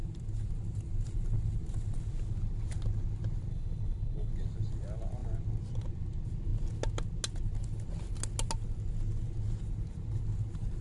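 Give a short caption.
Steady low rumble of an airliner cabin on final approach, the engines and airflow heard from inside.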